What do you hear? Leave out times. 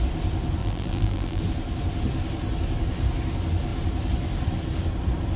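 Steady road noise inside a Tesla electric car's cabin at highway speed in heavy rain: a low rumble with tyre hiss on the wet pavement and a faint steady hum.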